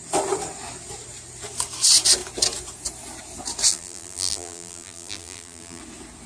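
Handling noise from a phone camera being moved around a quiet room: a soft bump near the start, then short scratchy rustles, a cluster about one and a half seconds in and another about three and a half seconds in.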